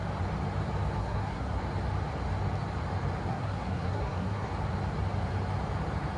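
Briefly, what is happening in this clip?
Steady in-flight noise in the cockpit of an ATR 72-600 turboprop airliner: the low, even drone of its turboprop engines and propellers mixed with the rush of air past the airframe, unchanging throughout.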